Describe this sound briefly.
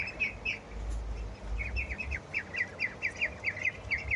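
A group of ducklings peeping, long runs of quick high peeps with a few short pauses.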